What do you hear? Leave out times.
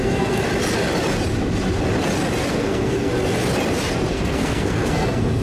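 Freight train rolling past, steel wheels clicking steadily over the rail joints, with a few brief, thin, high wheel squeals.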